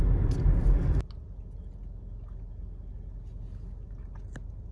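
Road and engine rumble inside a moving car's cabin, cutting off suddenly about a second in to a much quieter steady low hum with a few faint ticks.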